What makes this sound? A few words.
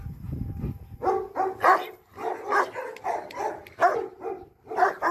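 dog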